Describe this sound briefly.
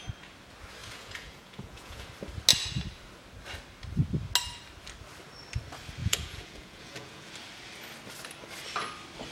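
Steel hand tools, a ratchet and a spanner, clinking and knocking on the bolts that hold a front strut to the steering knuckle as they are undone: irregular sharp metallic clinks and taps.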